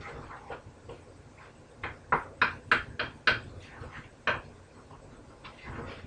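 Kitchen utensil knocking against a frying pan on the stove: a quick run of sharp knocks about two seconds in, one more about four seconds in, with quieter clatter around them.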